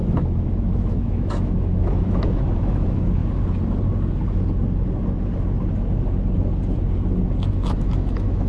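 Jon boat's outboard motor running steadily underway, a low, even hum, with a few sharp clicks as a knife cuts bait fish on a cutting board.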